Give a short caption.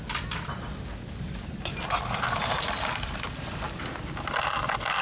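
Plastic toy fire trucks handled by hand on grass: scattered light plastic clicks and knocks.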